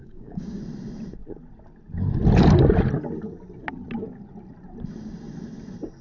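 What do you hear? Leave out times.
Scuba diver breathing through a demand regulator underwater.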